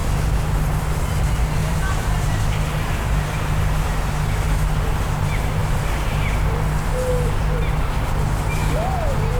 Soundscapes > Urban
AMBPark People, birds, and park work in the urban old cemetery, Malmö, Sweden
Recorded 09:51 18/07/25 In the old cemetery in the middle of Malmö. People walk on the gravel paths such as a family. There’s park work including a person cleaning a lawn mower. It then starts to get driven into the shed. Pigeons, seagulls, magpies and a far off crow sound. Traffic ambience from the streets are heard. At the end of the recording a branch falls on the tree above and lands right in front of the microphone. Zoom H5 recorder, track length cut otherwise unedited.
Ambience, City, Crow, Doves, Flying, Gravel, Graveyard, Magpie, Malm, Morning, Park, Path, People, Sweden, Urban